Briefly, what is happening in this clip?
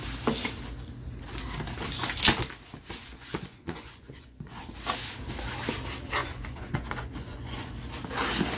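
Cardboard shipping box opened by hand: packing tape ripped off the cardboard and the flaps pulled open, with irregular rustles, scrapes and knocks throughout.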